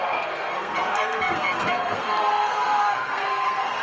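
Spectators at an ice hockey game shouting and cheering, many voices at once.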